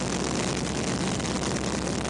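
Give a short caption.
Vintage open-cockpit biplane in flight: the propeller engine drones steadily under heavy wind rush on the microphone.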